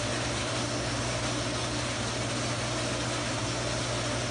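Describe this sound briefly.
Meiko CS70 Kube low-temp commercial dishwasher running with its hood closed: a steady hum from the pump motor over an even hiss.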